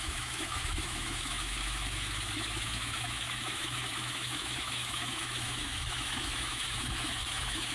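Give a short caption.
Water of a garden rock waterfall pouring down stone steps into a shallow pool, a steady splashing rush.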